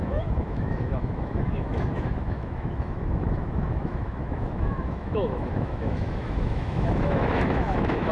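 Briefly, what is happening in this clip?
Wind buffeting the microphone of a head-mounted action camera: a steady low rumble.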